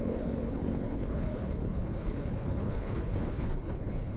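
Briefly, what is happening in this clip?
Honda TMX 125 motorcycle engine running on the road, with heavy wind rumble from riding. The engine's steady note rises out of the wind in stretches.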